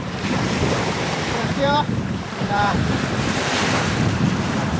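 Wind buffeting the microphone over small waves washing onto a sandy lakeshore. Two brief voice sounds are heard about two and three seconds in.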